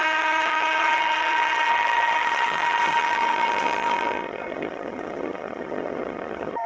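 Rushing, gushing noise of a sand-pump dredger's discharge spewing sand and water, under a steady horn-like tone that fades out about four seconds in. Near the end the rush cuts off suddenly and a run of short beeping tones at changing pitches begins.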